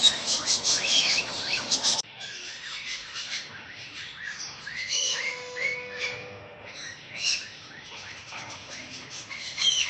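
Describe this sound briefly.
A flock of many small birds in an aviary chirping and calling at once, a dense chorus of short high calls.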